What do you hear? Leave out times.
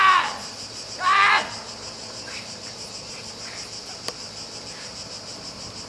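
A person's voice letting out two loud yells.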